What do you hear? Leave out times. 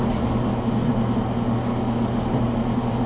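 Steady low electrical hum of a room appliance, with a few faint taps and clicks scattered through it.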